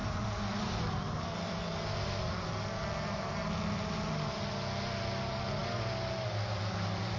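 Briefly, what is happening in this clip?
DJI Phantom 2 quadcopter's electric motors and propellers whirring in flight, heard close up from the camera on board, the pitch slowly wavering up and down as the motor speeds change.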